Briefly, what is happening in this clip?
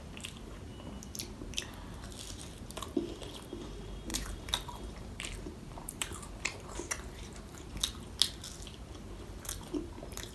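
A person biting and chewing crisp fried momos close to the microphone: a continual run of short crunches and mouth clicks.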